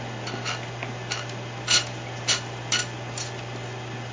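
A small plastic squeeze bottle of gun oil being handled and squeezed over a pistol barrel, giving about seven short, sharp ticks and spurts over three seconds. A steady low hum lies underneath.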